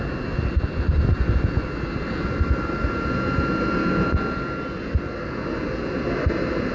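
NSS M-1 Pig commercial vacuum running steadily with a faint high whine. Several short low knocks sound over it as the long extension wand is handled at the ceiling.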